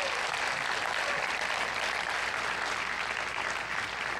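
Audience applauding: a dense, steady patter of many hands clapping that eases off slightly near the end.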